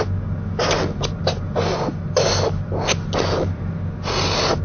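Conductive silver-ink marker pen drawing lines on paper: a series of about eight scratchy strokes of varying length, with a longer stroke near the end.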